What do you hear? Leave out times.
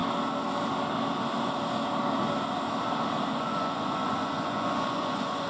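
Airbus A321neo airliner's Pratt & Whitney PW1100G geared turbofans running at taxi idle: a steady jet whine with several held tones over a broad rush.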